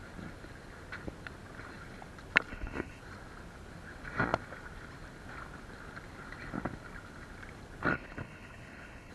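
Paddling splashes: a bamboo pole dipped into the sea on alternate sides of an inflatable float, making short, sharp splashes every second or two over a faint steady wash of water.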